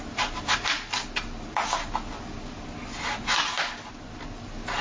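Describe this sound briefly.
A kitchen knife slices through a peeled raw potato and knocks on a plastic cutting board.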